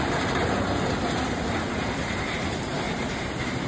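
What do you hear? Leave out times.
Heavy rain pouring with a dense, steady hiss, broken by two abrupt cuts.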